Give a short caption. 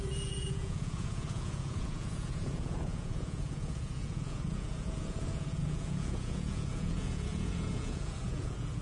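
KTM RC 390's single-cylinder exhaust running at low speed just ahead, mixed with the engine of the motorcycle carrying the camera, a steady low engine pulse in slow traffic.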